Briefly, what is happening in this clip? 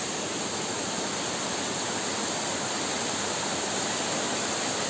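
Small waterfall spilling down a rock face.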